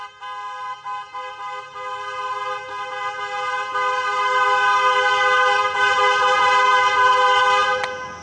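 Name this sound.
car horn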